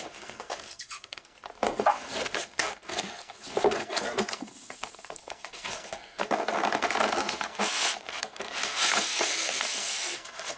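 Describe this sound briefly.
Cardboard box and packing material being handled and pulled about: an irregular run of crackles, scrapes and knocks.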